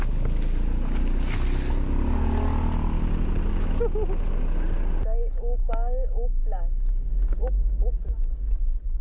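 Car running up a rough dirt road, heard from inside the cabin: a steady low rumble of engine and tyres, with heavier road noise over the first half that eases about halfway through. People laugh and talk over it in the second half.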